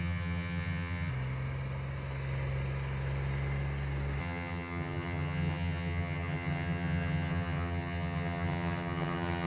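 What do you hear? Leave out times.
Diesel engine of a New Holland tractor running under load as it hauls a loaded trolley of soil up a dirt ramp.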